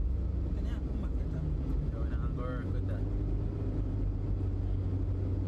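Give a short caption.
Steady road and engine noise inside a car cruising on a highway, with a voice coming through faintly at times.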